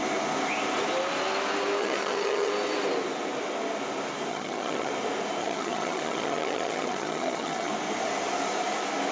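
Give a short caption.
Vacuum cleaner running steadily as continuous white noise, a dense rushing hiss with a steady hum.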